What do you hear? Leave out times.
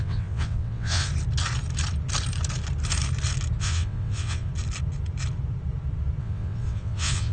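Small craft supplies being handled and rummaged through on a tabletop: an irregular run of light clicks, taps and crinkly rustles in clusters, over a steady low hum.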